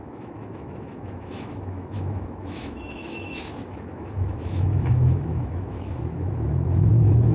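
A low rumble that swells louder in the last few seconds, with a few light clicks in the first half.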